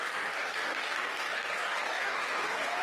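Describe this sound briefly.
Audience applauding steadily.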